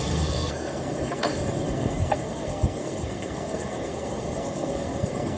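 Steady chirring of insects in the background, with one sharp click about a second in and two fainter ticks soon after.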